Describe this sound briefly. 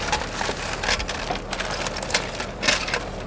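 Plastic drill bit case being handled, opened and shut: irregular sharp clicks and knocks.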